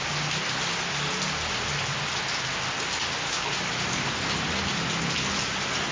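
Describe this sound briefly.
Steady rain falling, pattering on surfaces, with scattered sharp drip ticks.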